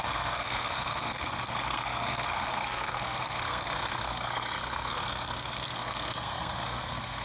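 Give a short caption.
A pack of dirt-track racing karts' engines running at speed in a race, heard played back through a phone's speaker.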